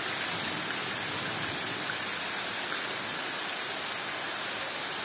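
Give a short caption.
Steady heavy tropical rain pouring down on dense jungle foliage, an even hiss.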